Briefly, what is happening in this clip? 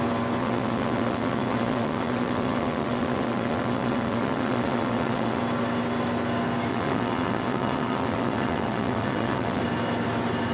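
Steady mechanical drone with a strong low hum and several fainter higher hum tones, unchanging in level and pitch throughout.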